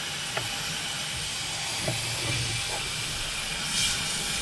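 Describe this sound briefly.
Water from a garden hose running into the coolant expansion tank of a BMW E28.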